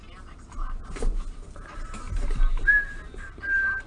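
Light clicking of a computer keyboard and mouse, with a dull low knock or two against the desk. A few faint, short whistled notes come in near the end.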